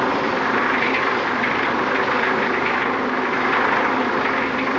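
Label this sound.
steam engine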